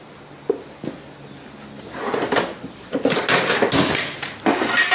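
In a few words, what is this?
metal tools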